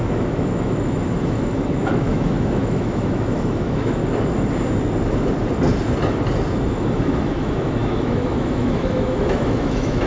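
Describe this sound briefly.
Container gantry crane running: a loud, steady heavy mechanical rumble.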